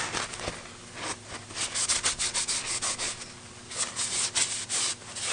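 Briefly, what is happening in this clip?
Blue shop towel rubbing a wax-and-oil wood conditioner into small walnut blocks: cloth scrubbing on wood in bursts of quick strokes with short pauses between.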